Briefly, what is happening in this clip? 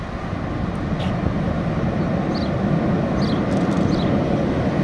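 Historic train with a BFe 4/4 railcar and old coaches rolling past close by, its wheels rumbling and rattling louder as the coaches pass.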